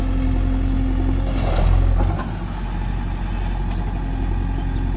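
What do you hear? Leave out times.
JCB 3DX backhoe loader's diesel engine running under working load as the backhoe digs and swings.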